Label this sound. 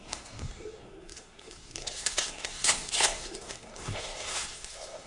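card pack wrapper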